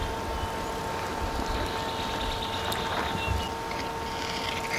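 Steady hum of an idling vehicle engine, with a constant mid-pitched tone. A few faint, short bird chirps come through it.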